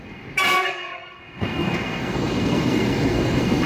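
NR class diesel-electric locomotive sounding a short, loud multi-tone horn blast about half a second in. From about one and a half seconds in, its engine and wheels run loudly and steadily as it passes close by at the head of a coal train.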